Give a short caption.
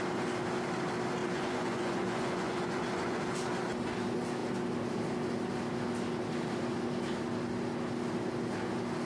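Large Speed Queen 125-lb commercial washer-extractor spinning at high speed in its final extract: a steady, loud mechanical run with a low two-note hum under a broad whir. Dryers in the shop add to the noise.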